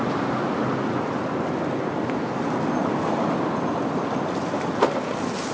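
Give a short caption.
Road traffic crossing a level crossing: a truck and cars drive over the rails, a steady rush of engine and tyre noise.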